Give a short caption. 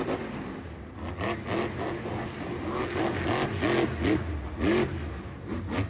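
Monster truck's supercharged V8 revving again and again, its pitch sweeping up and down in surges, with quieter spells between them.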